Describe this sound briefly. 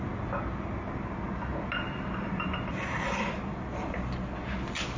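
Tongs and a small ceramic bowl being handled while vegetable sticks are put in and the bowl is set down on a wooden tray.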